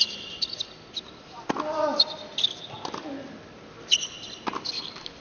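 Tennis rally on an indoor hard court: racket strikes on the ball a couple of seconds apart, a player's grunt just after one shot, and short sneaker squeaks on the court surface in between.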